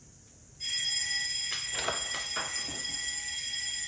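An alarm clock ringing, starting about a second in and cutting off at the very end as it is switched off.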